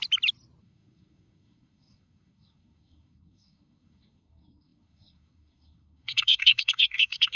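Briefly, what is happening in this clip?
Wild bulbul singing.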